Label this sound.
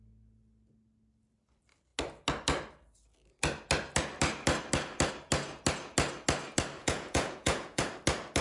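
chisel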